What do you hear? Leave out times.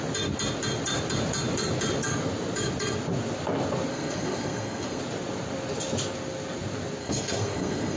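Chipping hammer tapping slag off a fresh weld on a small steel part.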